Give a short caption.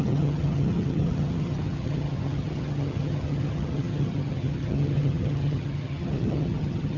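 Steady rain with rolling thunder rumbling low underneath, swelling and easing off several times.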